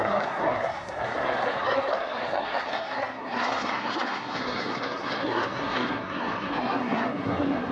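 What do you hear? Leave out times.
Military jet aircraft flying over an air show.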